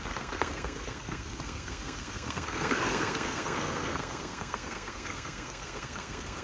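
Heavy storm rain falling steadily, pattering on the surfaces around, swelling louder for a second or so about two and a half seconds in.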